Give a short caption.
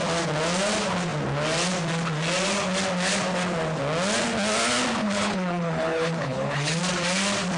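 A car engine revved hard while doing donuts on a wet road, its pitch swinging up and down over and over.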